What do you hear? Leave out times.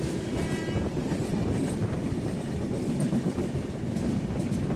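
Sanghmitra Express passenger coaches running past on the next track: a loud, continuous rush and rumble of wheels on rail, swelling and easing as the coaches go by.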